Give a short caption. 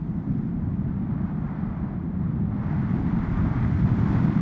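Rushing air from a paraglider in flight buffeting the camera's microphone.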